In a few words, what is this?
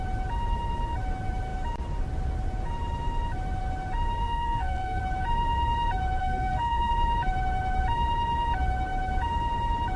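ambulance siren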